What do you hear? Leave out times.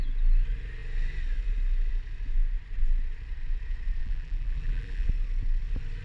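Yamaha MT-07 motorcycle's parallel-twin engine heard from the rider's seat.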